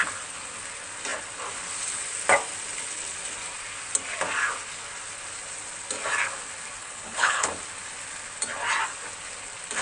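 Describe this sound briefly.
Marinated chicken frying in a nonstick pan, sizzling steadily while a spatula stirs and scrapes through it.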